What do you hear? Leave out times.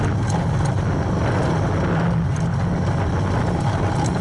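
Quad bike engine running under way on a dirt track, a steady hum under rough road noise.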